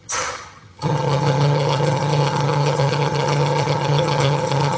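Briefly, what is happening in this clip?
Makita SJ401 scroll saw running unloaded at its lowest speed, 400 strokes per minute.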